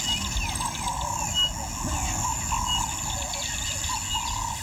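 African bush ambience: birds calling, with short high chirps about once a second and a wavering call throughout, over insect drone and a steady low rumble.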